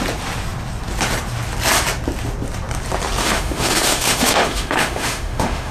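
Nylon straps and fabric of an armored backpack rustling and swishing as it is slung onto the shoulders and adjusted, with irregular knocks and brushes; the loudest rustle comes a little before four and a half seconds in.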